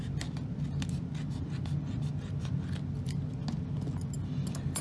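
Scissors making a run of quick small snips, trimming double-sided adhesive tape along the edge of a plastazote foam piece, with one sharper click near the end.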